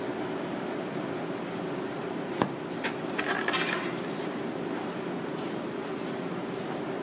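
Steady eatery background din with one sharp clink about two seconds in, followed by a few light clinks and clatters of tableware.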